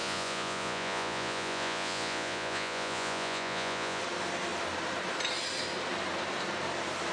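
Liebherr R 944 C tunnel excavator's boom-mounted cutting head grinding into the rock face, with broken rock clattering down, over the steady drone of the machine's engine and hydraulics.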